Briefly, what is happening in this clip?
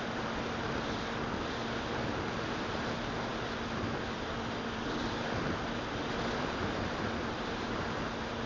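Bixler 2 RC plane's brushless electric motor and 8x5 propeller running steadily in flight, a constant hum heard from a camera on the airframe, mixed with heavy rushing airflow noise.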